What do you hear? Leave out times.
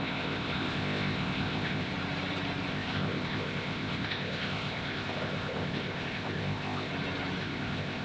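Tata bus's diesel engine running steadily at highway speed, heard from inside the driver's cab: a constant low engine hum over road and wind noise.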